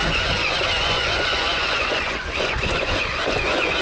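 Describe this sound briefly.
Radio-controlled model construction trucks running.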